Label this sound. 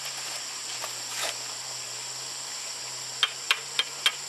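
hand tools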